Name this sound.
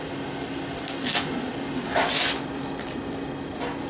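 wrapping paper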